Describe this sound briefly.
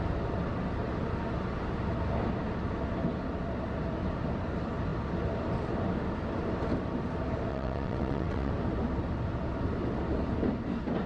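LIRR M3 electric multiple-unit train running along the track, heard from on board: a steady rumble of wheels on rail and running gear.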